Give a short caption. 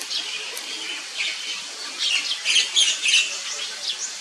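Birds chirping.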